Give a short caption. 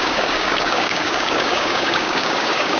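Small mountain stream running over rocks close by, a steady rush of water.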